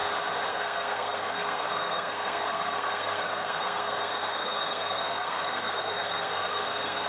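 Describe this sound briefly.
Pet grooming dryer blowing steadily on a wet cat's coat: an even rush of air with a constant whine held on one pitch.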